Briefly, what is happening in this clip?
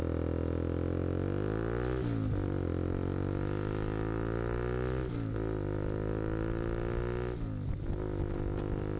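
Honda CBR150R's carbureted 150cc single-cylinder engine running through an NJT Racing tri-oval exhaust with its dB killer removed, under way and accelerating through the gears.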